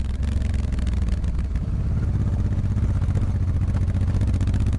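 Motorcycle engine running steadily while riding, heard from a camera mounted on the bike.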